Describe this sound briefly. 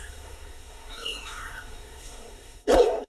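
Young local-Persian kittens mewing repeatedly: about eight thin, high mews, each falling in pitch.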